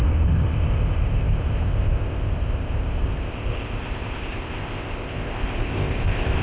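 Car engine running steadily, with a continuous wash of water as the tyres push through shallow floodwater, heard from inside the cabin; it grows a little louder near the end.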